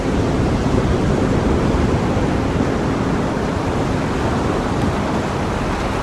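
Rushing water, a steady, even wash of noise without distinct splashes or impacts, as of a torrent pouring in.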